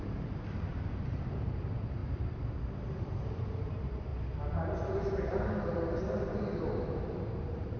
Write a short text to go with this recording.
Se escucha los grillos, personas hablando, el sonido de bus y moto, el sonido de cosas siendo arrastradas.